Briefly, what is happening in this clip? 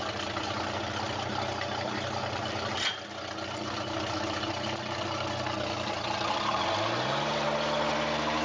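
Crown Line 180's sterndrive engine running out of the water, cooled by a garden hose, with its propeller spinning.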